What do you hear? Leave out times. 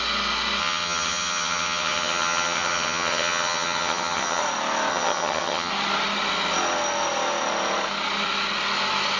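Home-built tool and cutter grinder running, its cup grinding wheel grinding a cutter: a steady motor whine over a grinding hiss, the pitch wavering and dipping again and again as the wheel takes the cut. The motor is only just managing the load.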